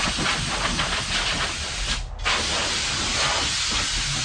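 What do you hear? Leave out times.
Compressed-air blow gun on a shop air hose hissing steadily as it blows air over clothes and hair.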